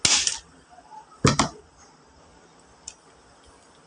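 Mukbang eating sounds from a boiled mud crab leg held to the mouth: two loud, short bursts of shell and meat noise about a second apart, then a faint click about three seconds in.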